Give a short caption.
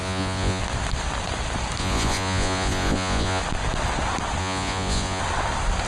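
Steady rain falling.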